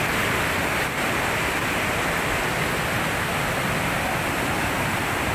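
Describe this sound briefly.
Waterfall cascading over large boulders into a rocky stream: a steady, loud rushing of white water.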